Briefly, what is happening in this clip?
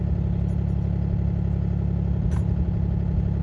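Mini excavator's small engine idling steadily.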